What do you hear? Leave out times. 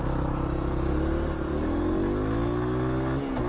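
Honda CRF150F's single-cylinder four-stroke engine under load, heard from on the bike.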